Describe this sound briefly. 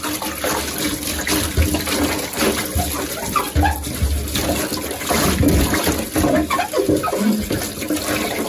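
Tap water running and splashing over a clear plastic refrigerator drawer as it is rinsed by hand, with the plastic knocking now and then.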